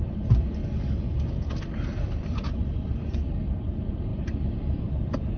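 Steady low rumble of road and engine noise inside the cabin of a moving car, with a sharp knock about half a second in and a few faint clicks.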